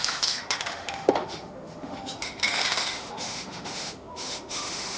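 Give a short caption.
Aerosol spray paint cans hissing in short, repeated bursts, with frequent clinks and knocks of the metal cans being picked up and set down.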